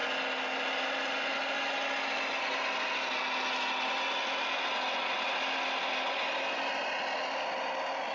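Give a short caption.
Radio-controlled Liebherr 970 hydraulic excavator running with a steady whine as its timber grapple handles a log, the pitch shifting slightly now and then with the load.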